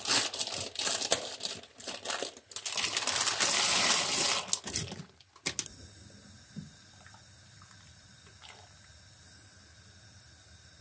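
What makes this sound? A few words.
water pouring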